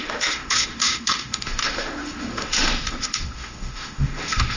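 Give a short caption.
Irregular small metallic clicks and taps as a bolt, nut and washer are handled and fitted by hand into a chrome passing light's mounting bracket.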